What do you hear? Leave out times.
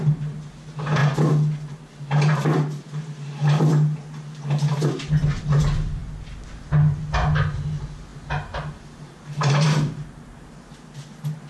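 Anchor chain clinking and rattling against the aluminum bow in repeated bursts as it is fed by hand through a chain guard.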